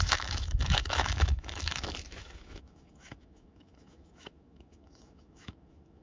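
Foil wrapper of a Pokémon booster pack tearing and crinkling as it is ripped open, for about the first three seconds; then a few faint short ticks as the cards are handled.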